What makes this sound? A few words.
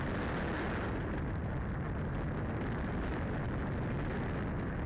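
wind noise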